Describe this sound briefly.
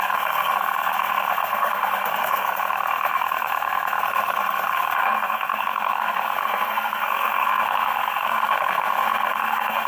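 Boat engine running steadily under way while trolling, mixed with the rush of the wake.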